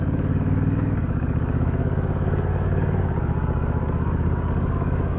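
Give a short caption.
Honda Rebel 1100 DCT's parallel-twin engine through a short aftermarket Coffman's Shorty exhaust, heard from the rider's seat while riding at low speed.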